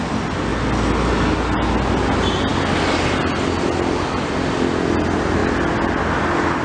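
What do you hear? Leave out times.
Road traffic noise: cars and heavier vehicles running past, with a steady low engine hum underneath.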